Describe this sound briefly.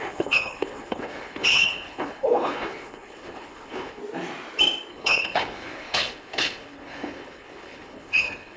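Footsteps on a hard floor: about a dozen irregular, sharp steps, several with a short high squeak of shoe soles.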